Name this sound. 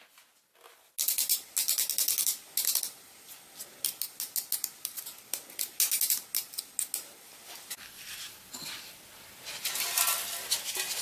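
hand mixer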